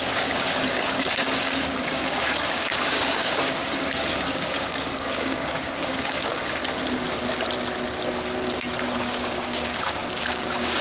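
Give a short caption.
Lakeshore ambience: a steady hiss of breeze and water with scattered faint clicks, under the faint steady drone of a distant motorboat engine.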